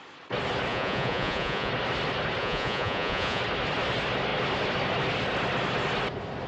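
Tunnelling excavator drill boring through rock: a loud, steady mechanical grinding noise with a low hum. It starts suddenly about half a second in and eases a little in level near the end.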